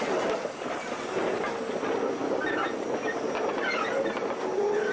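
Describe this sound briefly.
Steam locomotive working past at close range: exhaust chuffing and wheels rolling, growing louder.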